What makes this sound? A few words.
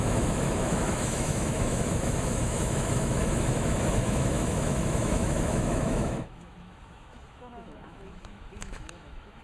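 balloon burner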